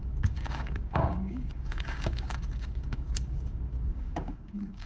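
Scissors cutting open a clear plastic bag package, the thin plastic crinkling between scattered sharp clicks, the loudest about a second in.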